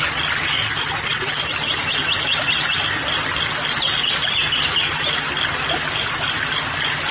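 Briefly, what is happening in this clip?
Birds singing in short runs of rapid trilled notes, several times over, above a steady rush of flowing water.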